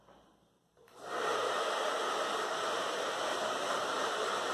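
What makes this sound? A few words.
hair dryer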